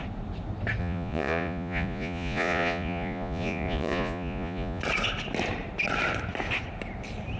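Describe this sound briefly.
Pickleball rally.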